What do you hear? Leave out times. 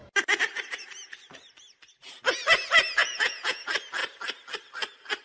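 High-pitched human giggling.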